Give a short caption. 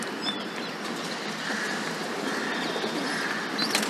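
A flock of rock pigeons cooing continuously while feeding, with many sharp taps of beaks pecking grain on the ledge.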